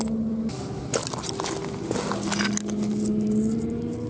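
A steady engine hum in the distance, rising slightly in pitch near the end. Over it, shingle and pebbles crunch and scrape close by for a couple of seconds in the middle.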